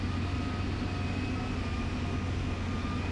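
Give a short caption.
John Deere 350D LC excavator's diesel engine running steadily under hydraulic load, with a steady high whine over its drone.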